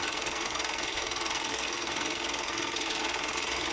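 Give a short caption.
Film projector running: a steady, fast mechanical clatter.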